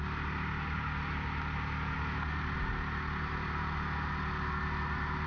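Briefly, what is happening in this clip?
An engine running steadily at high speed, most likely a fire pump.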